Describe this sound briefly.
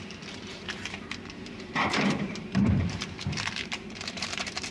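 A foil Maggi masala sachet crinkling as it is shaken and squeezed over dry crushed noodles in a glass bowl: a long, fast run of small ticks and rustles.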